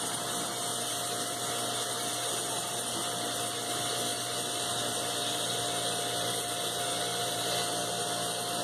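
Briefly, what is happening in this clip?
Stihl RE 109 electric pressure washer running under load as it sprays foam through the lance.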